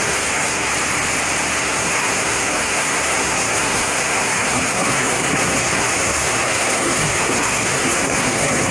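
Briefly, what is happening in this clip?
Steady rain in a thunderstorm, a dense even hiss.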